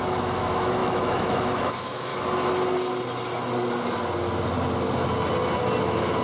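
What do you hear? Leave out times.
British Rail Class 66 diesel locomotive.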